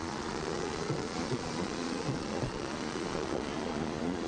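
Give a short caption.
R68A subway train pulling out of the station and accelerating past: a steady rumble with wheels clattering over the rail joints, and the motors whining up in pitch as it gathers speed.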